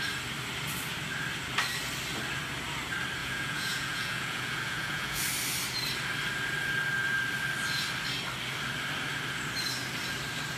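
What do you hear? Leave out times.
Pade five-axis CNC router machining a wooden chair part: a steady, loud machine drone with a low hum underneath.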